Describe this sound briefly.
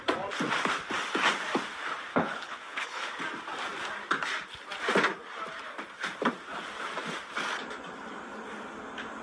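Irregular sharp slaps and pats of bread dough being pressed and shaped by hand on a stone slab in a bakery, with people's voices in the background.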